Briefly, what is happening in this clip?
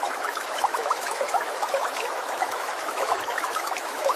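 Muddy floodwater rushing and churning past, a steady wash of water noise full of small splashes and gurgles.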